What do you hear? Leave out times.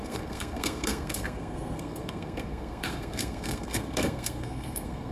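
Irregular small clicks and taps of a precision screwdriver working out the two small screws from the metal back of a TRS-80 PC-3 pocket computer.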